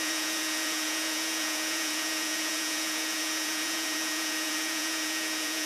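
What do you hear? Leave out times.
Bee vacuum's motor running steadily with a constant high hum, sucking honey bees off the comb.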